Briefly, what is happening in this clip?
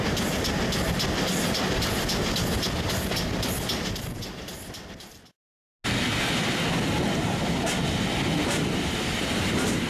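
Railway carriage riding on a moving train, heard from the carriage window: wheels clicking over rail joints in a quick, regular clickety-clack over the running noise.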